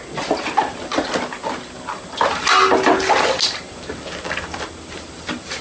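Silicone baking mat being laid out and smoothed flat on a kitchen worktop: scattered soft knocks and rustles, with one louder rustle about two and a half seconds in.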